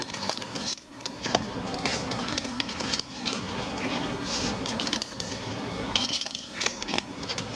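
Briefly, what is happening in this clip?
A raccoon handling food in a bowl and moving about on a hard floor: a continuous run of small clicks, taps and scrapes from its paws and claws, over a low steady hum.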